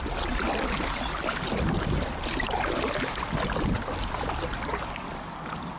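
Kayak paddle strokes dipping and splashing in calm water, with a low rumble of wind on the microphone. The strokes stop about three and a half seconds in and the inflatable kayak glides on quietly.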